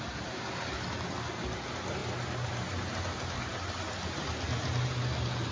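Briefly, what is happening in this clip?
Vintage OO-gauge model trains running on the layout: a steady rumble and hum of their electric motors and wheels on the track.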